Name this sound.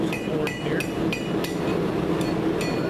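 hammer on anvil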